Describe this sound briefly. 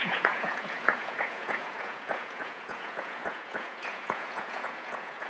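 Audience applauding.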